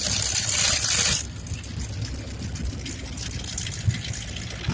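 Mud and water splashing and rushing in a mud-bog pit: a loud spray for about the first second and a half, then a softer steady wash.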